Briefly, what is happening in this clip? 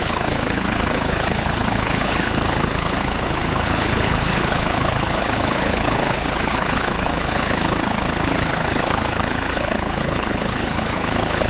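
Airbus H135 helicopter running on the ground with its twin turbine engines and rotors turning at a steady pitch: a constant, unbroken turbine whine and rotor noise.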